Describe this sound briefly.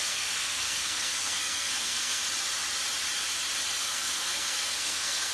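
High-pressure spray nozzle blasting old paint off the steel side of a caboose.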